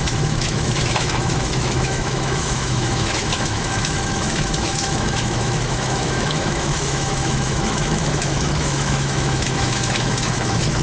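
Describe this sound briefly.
A 1989 Toyota Celica GT4 rally car driven hard along a special stage: the turbocharged four-cylinder engine's pitch rises and falls as it works, under loud steady tyre and road noise.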